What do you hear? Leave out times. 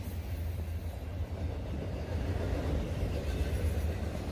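Freight train of enclosed autorack cars rolling past.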